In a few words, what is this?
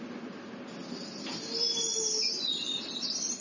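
train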